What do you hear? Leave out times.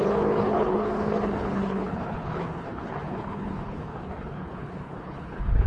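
A motor vehicle passing by.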